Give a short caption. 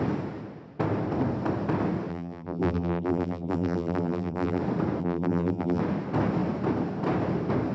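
An ensemble of Mashan huigu drums, large wooden barrel drums with mountain-buffalo-hide heads, struck with sticks, loud and ringing in the room. A few single heavy beats with long decays open.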